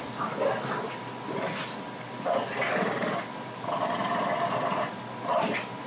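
Two dogs growling in play while they tussle over a small toy basketball, in several drawn-out growls with one short louder sound near the end.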